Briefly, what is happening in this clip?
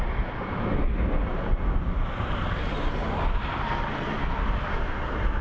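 Boeing 747 freighter's four jet engines at climb power just after takeoff: a steady, deep rumble of jet noise.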